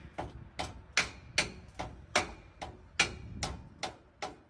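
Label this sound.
hammer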